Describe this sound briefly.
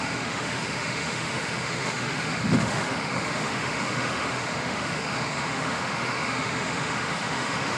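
Steady road and engine noise inside a car's cabin, driving at highway speed on a snow-covered road.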